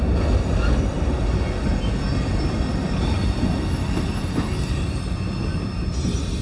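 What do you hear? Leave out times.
Freight train tank cars rolling past at close range: steel wheels running on the rails with a steady rumble and thin, high squealing tones, as the last car goes by and moves away.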